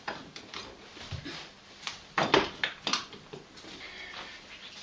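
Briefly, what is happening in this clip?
Scattered clicks and knocks from a stopped Pathescope 200B 9.5mm cine projector.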